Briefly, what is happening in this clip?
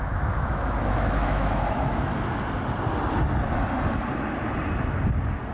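Road traffic going by.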